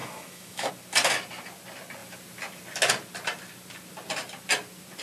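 About eight sharp, faint clicks at irregular intervals over a low steady hum.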